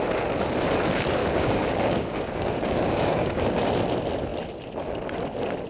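Wind rushing over the microphone and mountain bike tyres rolling over loose rock and gravel on a fast downhill run, with scattered clicks and rattles from the bike. The rush eases about four and a half seconds in.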